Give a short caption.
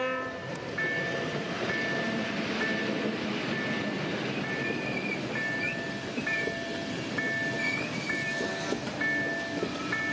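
EU07 electric locomotive and its passenger coaches passing close by: a steady rolling rumble of wheels on rail.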